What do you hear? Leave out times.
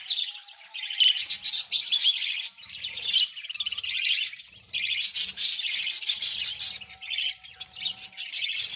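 A flock of budgerigars chattering and chirping continuously.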